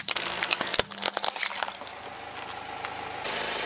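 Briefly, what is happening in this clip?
A car tyre rolling slowly over plastic toys and plastic drink bottles full of water beads, crushing them in about five separate bursts of cracking and snapping. Between the crushes the car's engine runs steadily.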